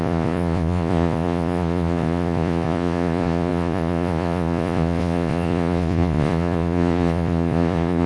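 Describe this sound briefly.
Inside a moving city bus: steady engine and road noise with a low hum, broken by three brief thumps.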